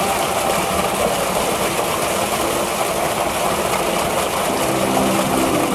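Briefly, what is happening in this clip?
Tubewell water gushing steadily from its outlet pipe into a brick channel, with the pump machinery running.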